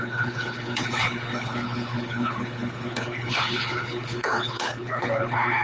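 A spatula stirring a thick, creamy vegetable mixture in a wok, scraping and clattering against the pan in irregular strokes. A steady low hum runs underneath.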